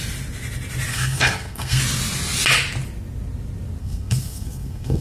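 Hands rubbing and crinkling plastic packaging and paper, a rustle lasting about three seconds with two sharper crinkles, then only a few faint taps.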